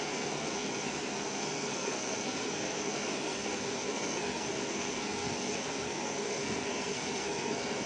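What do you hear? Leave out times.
Roll grinding machine grinding a corrugated roll under flowing coolant.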